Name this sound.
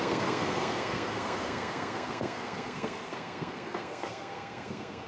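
passing train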